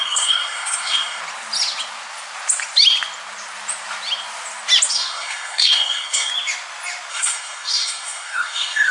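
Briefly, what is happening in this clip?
Several small birds chirping and calling: many short, sharp chirps scattered through.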